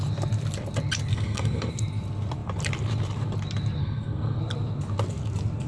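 Close-up eating sounds: chewing with scattered sharp clicks and mouth smacks, a plastic sauce sachet handled at the start, and a bite into crispy fried chicken near the end.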